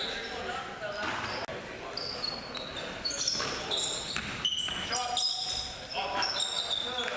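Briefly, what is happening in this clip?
A basketball being dribbled and bounced on a gym floor during a game, with indistinct voices of players calling out, all echoing in a large hall.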